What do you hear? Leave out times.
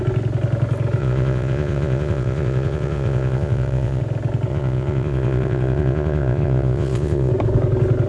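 Gilera Runner 50 scooter's small two-stroke single-cylinder engine idling steadily.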